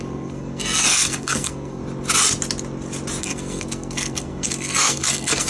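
A Spyderco PM2 folding knife with an S45VN steel blade slicing through a sheet of paper as a sharpness test: short rustling, scraping cuts about a second in, again around two and a half seconds, and a quicker run of cuts around five seconds.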